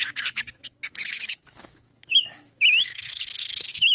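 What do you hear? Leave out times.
Silver-eared mesia singing.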